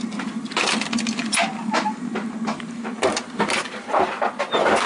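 Clicks, knocks and rattles of a travel trailer's door and someone stepping in and moving through the trailer, over a steady low hum that fades about three seconds in.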